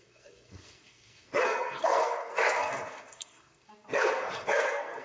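A dog barking at a crab on the floor: six sharp barks in two quick runs of three, starting about one and a half seconds in, with a pause of about a second between the runs.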